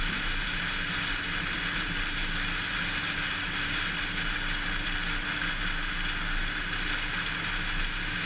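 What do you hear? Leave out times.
Car travelling at highway speed: a steady rush of wind and tyre noise on the road, with a low drone underneath.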